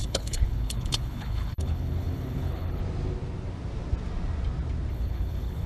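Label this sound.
hand tools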